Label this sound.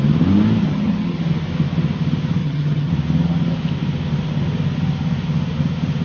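car engine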